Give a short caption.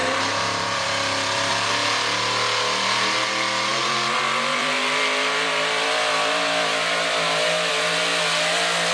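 A 4x4 pickup's engine running at high revs under heavy load while pulling a weight-transfer sled. It holds a steady high pitch with small swells.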